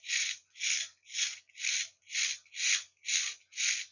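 Even, rhythmic rasping of plastic parts rubbing as they are worked by hand, about two strokes a second.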